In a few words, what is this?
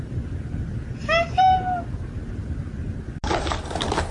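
cat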